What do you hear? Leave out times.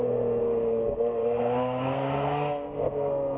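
BMW 335i's turbocharged straight-six through an AC Schnitzer rear silencer, heard close to the tailpipes while driving. The engine note climbs under acceleration and drops sharply at each upshift, several times over.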